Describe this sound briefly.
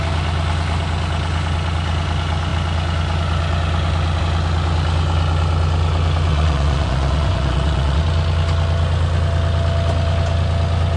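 John Deere utility tractor's diesel engine running steadily.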